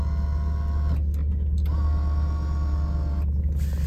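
A small electric motor in a 1998 Lexus LS400's cabin runs twice with a steady whir, about a second each with a short pause between, as a powered feature is worked from its switch.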